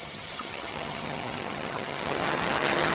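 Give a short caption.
Sea waves washing onto a beach, with the rush of surf swelling and falling back in several surges.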